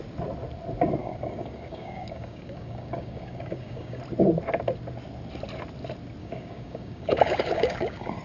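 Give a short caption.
Handling noise in a kayak: scattered knocks and rattles against the hull and fishing gear as a spinning rod and reel are worked.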